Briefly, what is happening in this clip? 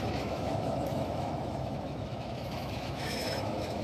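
Freight train of tank cars and covered hoppers rolling past close by: steady rumble of steel wheels on the rails, with occasional clanks and a faint squeal.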